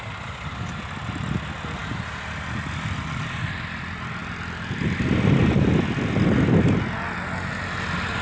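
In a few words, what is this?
tractor engine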